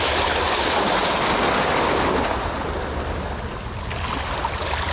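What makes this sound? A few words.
waves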